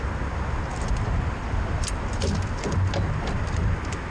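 Steady low rumble with scattered sharp knocks and clicks, the noise of a fishing boat on the water.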